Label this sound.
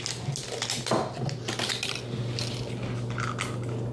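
bottle cap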